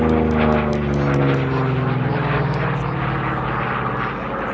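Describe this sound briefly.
Piston-engined propeller aircraft flying past.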